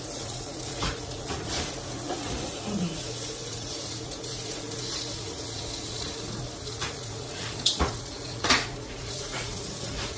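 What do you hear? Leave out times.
Sausage links sizzling on an electric griddle, with scattered scrapes and taps of a spatula against the griddle.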